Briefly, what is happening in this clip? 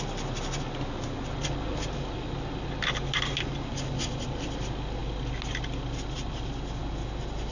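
Light scratchy clicks and taps of a waterbrush dotting on paper, over a steady low hum inside the car.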